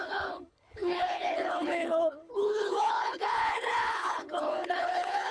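A group of boys yelling and cheering together, their many voices overlapping, breaking off briefly twice.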